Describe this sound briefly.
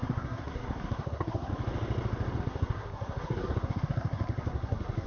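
Single-cylinder engine of a Hero XPulse motorcycle running steadily under way, a fast, even low pulsing.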